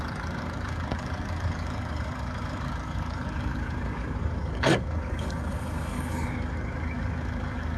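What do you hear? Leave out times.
2010 Land Rover Freelander 2 SD4's 2.2-litre four-cylinder diesel engine idling steadily.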